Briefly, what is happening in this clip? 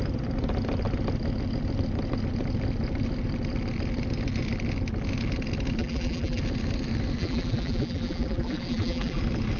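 Small boat motor on an inflatable boat running steadily at constant speed, an even hum that keeps the same pitch throughout.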